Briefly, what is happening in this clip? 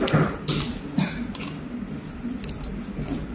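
Sharp plastic clicks and taps from Lego remote-control parts being handled: a cable plug pressed onto the IR receiver and the receiver snapped onto the battery box.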